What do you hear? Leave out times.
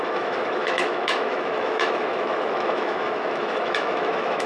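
Coffee beans popping in first crack.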